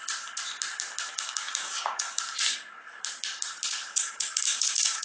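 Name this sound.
smartphone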